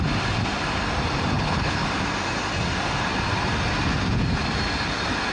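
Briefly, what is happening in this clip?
Steam hissing steadily from the cylinder area of Finnish Hr1 Pacific steam locomotive no. 1009 as it stands at the platform.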